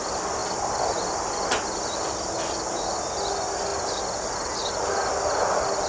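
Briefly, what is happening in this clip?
Steady high chirring of crickets and other insects, with a handful of short sharp clicks from metal nest-box parts and bolts being handled and fastened.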